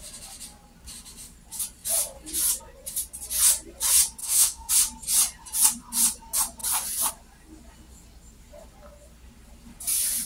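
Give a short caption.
Charcoal scratching across sketchbook paper in short hatching strokes.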